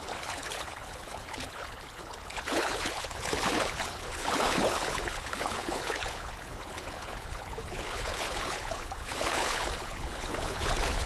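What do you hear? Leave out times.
River water gurgling and lapping around a small wooden boat.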